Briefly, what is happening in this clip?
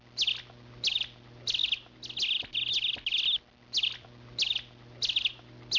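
A bird chirping.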